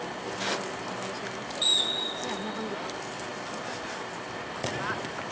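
A referee's whistle blows once, short and high, about one and a half seconds in. A sharp knock comes near the end as the penalty kick strikes the ball. Faint distant voices carry from the field throughout.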